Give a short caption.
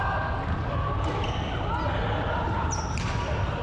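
Badminton rackets striking the shuttlecock in a doubles rally.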